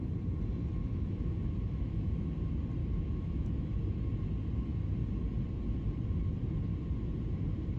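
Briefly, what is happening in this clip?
Jet airliner cabin noise during descent: a steady low rumble of engines and rushing air heard through the cabin, with a faint steady whine over it.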